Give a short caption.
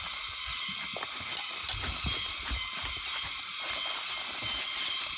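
Steady high hiss of forest insects, with a handful of sharp clicks and snaps from people walking through the undergrowth.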